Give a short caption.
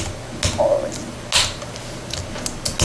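A few separate keystrokes on a computer keyboard: about six sharp clicks, spaced unevenly, as code is typed and run.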